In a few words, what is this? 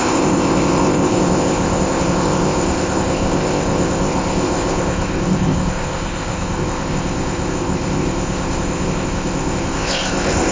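crane engine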